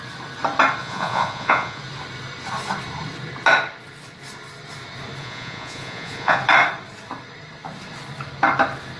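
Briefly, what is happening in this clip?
A glass dish giving sharp, irregular knocks and clacks on a stone counter while dough is kneaded in it by hand, about nine in all.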